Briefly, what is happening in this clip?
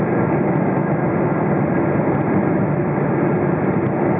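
Steady cabin noise inside a Boeing 777-300ER descending to land.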